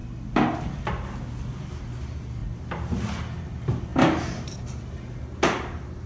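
Several separate knocks and thumps at irregular intervals, the loudest about three and a half seconds in, over a low steady hum.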